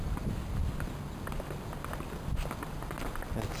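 Footsteps on a concrete path and steps: irregular scuffs and taps, with a heavier thud about two and a half seconds in.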